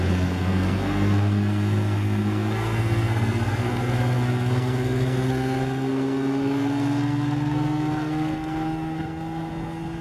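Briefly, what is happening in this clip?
1957 Johnson 18 hp Sea-Horse two-stroke twin outboard motor running under way.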